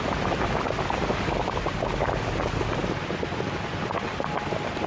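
Pot of spaghetti boiling on a small gas canister camping stove: a dense patter of little bubbling pops over a soft steady hiss, thinning slightly about three seconds in.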